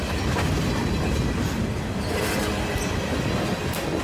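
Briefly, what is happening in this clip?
Freight cars of a CSX manifest train rolling past at close range: a steady rumble of steel wheels on rail, with clicks as the wheels cross rail joints and faint squealing from the wheels.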